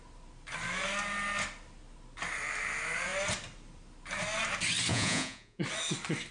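WowWee CHiP robot dog's motors whirring in several separate bursts as it moves through its yoga pose. The loudest burst comes about four and a half seconds in, and a run of quick clicks follows near the end.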